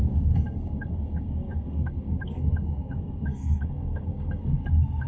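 Steady low rumble of a car driving, heard from inside the cabin, with the turn-signal indicator ticking evenly about three times a second.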